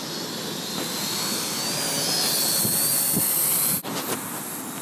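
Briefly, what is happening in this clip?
Parrot AR.Drone 2.0 quadcopter's rotors running with a steady whine and hiss.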